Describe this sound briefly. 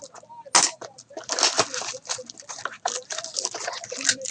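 Plastic shrink-wrap and cardboard of sealed trading-card mini-boxes crinkling and tearing as they are opened by hand, in many irregular short crackles.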